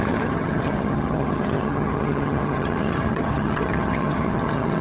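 Steady low hum of room equipment, with two sharp clicks about half a second apart a little past halfway, as a small tool and plastic part are handled on the workbench.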